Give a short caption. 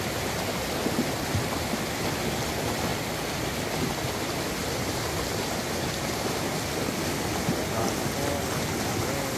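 Shallow rocky stream rushing in rapids over and around boulders: a loud, steady rush of white water.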